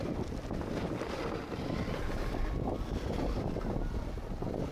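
Wind buffeting a handheld phone camera's microphone while snowboarding downhill, with the board hissing and scraping over the snow.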